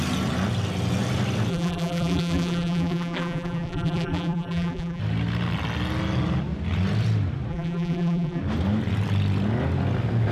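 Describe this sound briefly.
Demolition derby cars' engines running hard and revving, with repeated short knocks of cars colliding.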